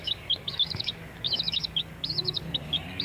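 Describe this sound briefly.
Young chicks peeping continuously as they forage, many short high peeps that slide downward in pitch.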